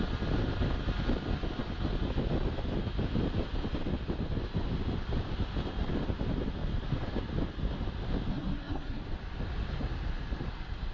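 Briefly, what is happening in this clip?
Yamaha R15 V3's 155 cc single-cylinder engine and exhaust running steadily as the motorcycle cruises at road speed, mixed with wind rushing over the rider's camera microphone.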